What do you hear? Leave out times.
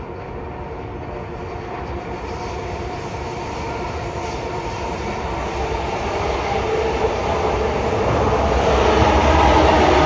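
Sydney Trains double-deck electric train passing on the viaduct track.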